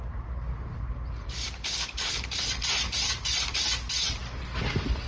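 Spray paint hissing from a nozzle in a quick series of short bursts, about three a second, with a few fainter bursts near the end: light coats of paint being sprayed onto small die-cast toy truck bodies.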